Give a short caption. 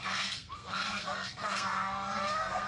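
A flock of white domestic geese honking noisily, with many calls overlapping in quick succession.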